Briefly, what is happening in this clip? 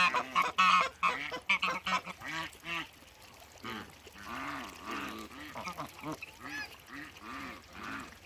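Domestic geese, Toulouse and hybrid, honking loudly in rapid, repeated calls.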